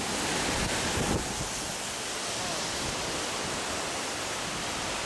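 Rough sea surf breaking on the shore, with strong wind buffeting the microphone. Louder for a moment about half a second in.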